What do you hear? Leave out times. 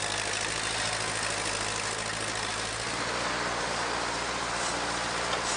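Ford 2N tractor's four-cylinder flathead engine running under a homemade front-end loader.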